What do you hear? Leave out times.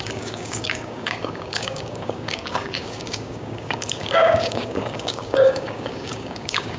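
Eating by hand: fingers mixing rice into chicken curry gravy, and chewing.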